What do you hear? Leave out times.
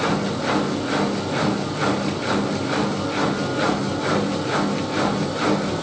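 Siemens Siwamat IQ 716 front-loading washing machine in its wash cycle: the drum turns and the wet laundry and water swish in a steady, even rhythm.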